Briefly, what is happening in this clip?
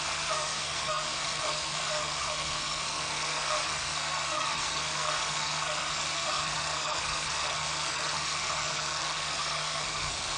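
Haas CNC mill roughing the bevel of a hardened 20CV steel knife blade with a small end mill: a steady airy hiss from the air blast at the cutter over a low steady hum.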